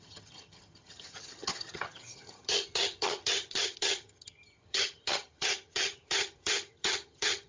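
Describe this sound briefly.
Ratchet wrench clicking on the nut that holds the plastic fan blade to an electric radiator cooling-fan motor's shaft, as the blade is taken off. Scattered clicks and handling knocks come first.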